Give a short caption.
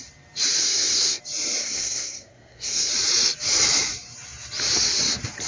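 A man breathing hard close to the microphone, out of breath.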